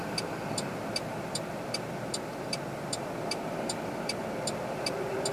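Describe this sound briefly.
Traffic heard from inside a car waiting at an intersection.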